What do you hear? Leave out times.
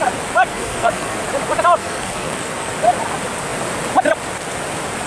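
Steady rush of a stream or waterfall.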